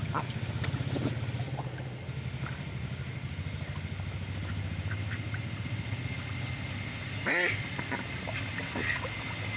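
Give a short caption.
Mallard ducks splashing about in shallow water as a drake mounts a hen.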